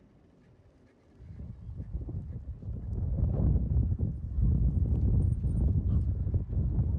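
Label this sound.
wind noise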